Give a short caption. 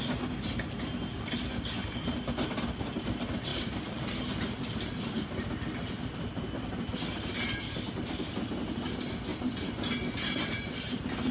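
Class 73 electro-diesel locomotive running on its diesel engine and working uphill, heard close up from its own cab window. A steady, loud engine drone mixes with wheel and rail clatter.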